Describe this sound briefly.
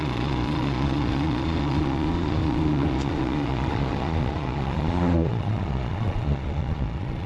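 Motorcycle engine running at a steady cruising note under a rush of wind.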